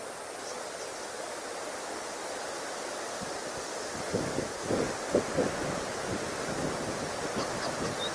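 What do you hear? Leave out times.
Outdoor ambience of wind and wind noise on the microphone, with scattered short knocks and a few faint high chirps.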